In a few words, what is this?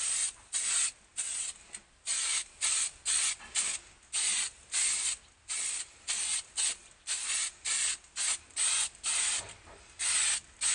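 spray can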